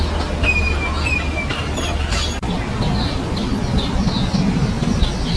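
Common myna calling: two short clear whistles about half a second in, then after an abrupt break a quick run of high chirps.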